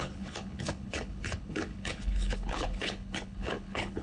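A deck of tarot cards being shuffled by hand: a continuous irregular run of short card snaps, about three to four a second.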